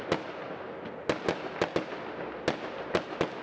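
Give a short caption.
Aerial fireworks display.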